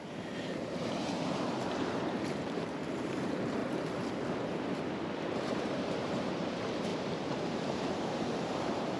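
Ocean surf rushing steadily on the beach, with wind on the microphone.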